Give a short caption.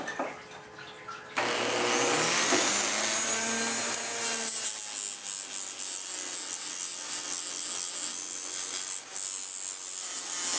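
Scattered handling noises.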